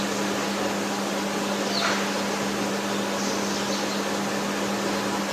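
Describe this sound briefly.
Steady low hum and hiss of room tone.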